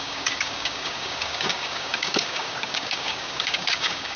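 Golden retriever's claws clicking and paws tapping on wooden deck steps as it walks down them, in irregular taps that come faster near the end.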